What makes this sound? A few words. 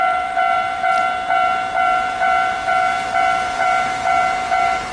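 crossing bell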